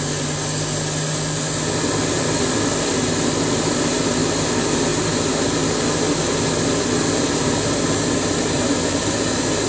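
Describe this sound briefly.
Cotton candy machine running with its motor at full speed: a steady hum from the spinning heated sugar head.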